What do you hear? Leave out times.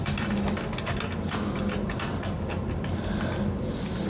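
Small, light clicks and ticks of metal hardware being handled by hand: a blind nut and its screw being located through a stainless lever handle's rose.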